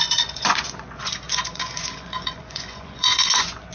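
Small beads clicking and clattering against each other as they are handled and threaded onto a string, in two short flurries: one at the start and a louder one about three seconds in.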